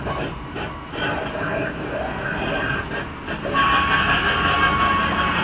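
Steady rumbling noise of a passing vehicle, with a high, steady whine joining about three and a half seconds in.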